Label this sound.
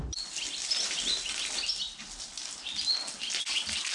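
hose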